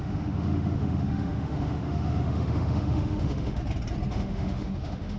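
First-generation Chevrolet Camaro Z/28's V8 rumbling at low speed as the car drives slowly past close by. The sound is loudest for the first few seconds and eases as the car moves away.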